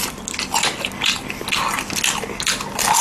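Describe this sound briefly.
Close-miked biting and chewing of crispy, curry-seasoned fried chicken: irregular crunches of the batter crackling between the teeth.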